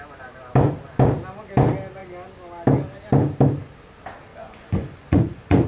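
Hammer blows on wooden formwork boards: about nine sharp strikes in uneven groups of two or three, each with a short ring after it.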